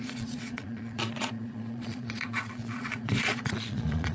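Knit fabric being handled and rustled, with light scattered clicks and taps, the sharpest a little over three seconds in. A faint steady hum runs underneath.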